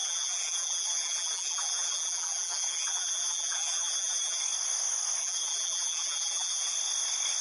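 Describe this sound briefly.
Steady chorus of crickets trilling, a continuous high-pitched ringing, with faint irregular short ticks underneath.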